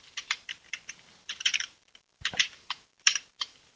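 Computer keyboard being typed on, faint: short runs of key clicks with brief pauses between them as a password is entered.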